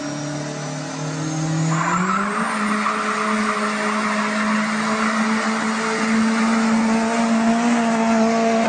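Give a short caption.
Car doing a burnout.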